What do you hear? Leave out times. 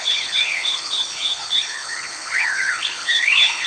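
Many birds chirping and calling over a steady high insect hum.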